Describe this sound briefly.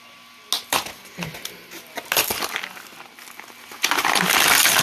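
Cardboard toy packaging being handled: scattered clicks and scrapes as the inner tray slides out of its box sleeve.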